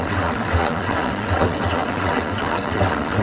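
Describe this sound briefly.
Beko front-loading washing machine running a wash cycle: the drum turning with water sloshing and splashing inside, over a steady low rumble.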